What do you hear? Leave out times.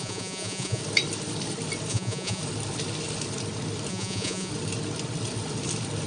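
Pieces of shallot and garlic frying in oil in a stainless steel frying pan: a steady sizzle with scattered crackling pops.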